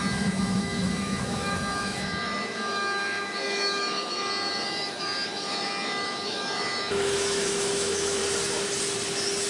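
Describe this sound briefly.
Two-spindle CNC router cutting wood: the spindles keep up a steady high whine while the bits rasp through the wooden door panel.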